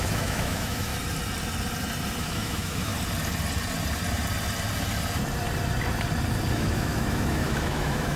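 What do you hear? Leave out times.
Hot oil sizzling steadily in a wok as vegetable fritters deep-fry, over a steady low rumble.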